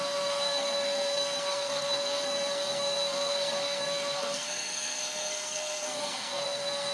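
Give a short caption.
Vacuum cleaner running steadily through a hose with a brush nozzle, giving a constant high whine over a rushing hiss.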